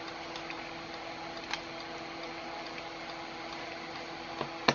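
Side cutters snipping the excess component leads off a soldered circuit board: a few sharp clicks, one about two seconds in and two near the end, the last the loudest, over a faint steady ticking.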